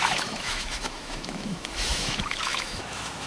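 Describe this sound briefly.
Water sloshing and splashing as a heavy, water-filled carp retention sling holding a large carp is lifted out of the lake onto a floating unhooking mat.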